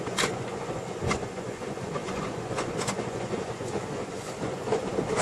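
A few short metal clicks as the LGA775 CPU socket's wire retention lever and load plate are opened by hand, over a steady background noise.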